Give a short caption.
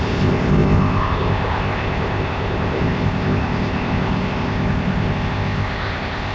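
Steady low rumble of distant city traffic.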